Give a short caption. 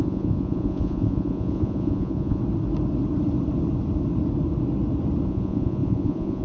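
Steady low rumble of an airliner's jet engines and rushing airflow, heard from inside the passenger cabin in flight.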